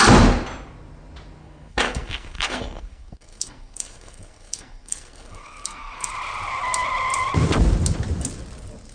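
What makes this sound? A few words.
thuds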